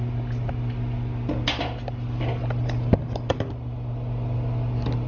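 A steady low hum in a small room, with a brief rustle and a few small knocks and clicks of handling.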